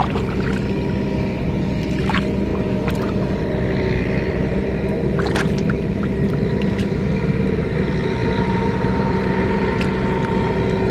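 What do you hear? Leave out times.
A motor running steadily.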